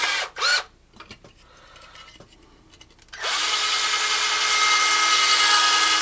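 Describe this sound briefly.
Cordless drill spinning a bit against the aluminium rivet on a washing-machine control module: a few short trigger bursts that spin the motor up.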